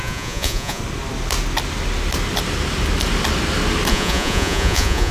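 Kitchen knife slicing red chilies on a plastic cutting board: a sharp tap of the blade against the board about once a second, over a steady low hum.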